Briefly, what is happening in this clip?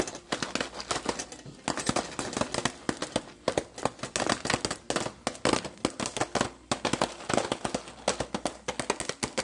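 Popcorn kernels popping rapidly inside a Jiffy Pop foil pan on an electric stove burner, a dense crackle of pops with a few brief lulls, while the foil top swells into a dome.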